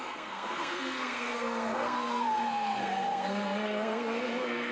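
Small Audi 50 / VW Polo race car running hard through a bend. The engine note sags about halfway through and climbs again as it accelerates out.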